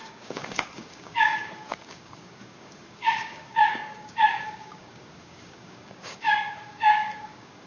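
Small terrier-mix dog giving six short high-pitched whines, one, then three in quick succession, then two more, each held on one note. A few light clicks come in the first two seconds.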